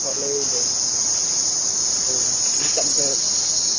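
Steady high-pitched insect chorus, an even unbroken drone.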